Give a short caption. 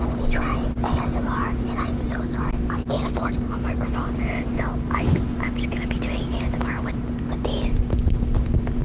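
A girl whispering close to the microphone, ASMR-style, over a steady low hum.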